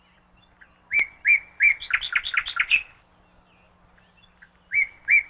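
A bird chirping: three clear, evenly spaced chirps, then a quick run of chirps, and after a pause of about two seconds, three more chirps.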